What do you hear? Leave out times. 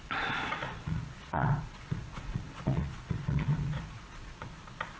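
Hands smoothing and pressing a sheet of marshmallow fondant down over a cake on a glass plate: soft rubbing and handling noises with scattered light knocks.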